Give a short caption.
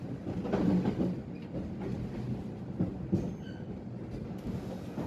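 Inside a Tatra-Yug K1M8 articulated tram running along the track: a steady low rumble of wheels on rail, broken by knocks and clatter.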